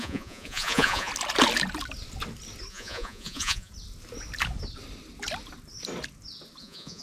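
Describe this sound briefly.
Water sloshing and splashing as a floating stone-like block is pushed about and pressed down by hand beside a small wooden boat, with irregular knocks and thuds.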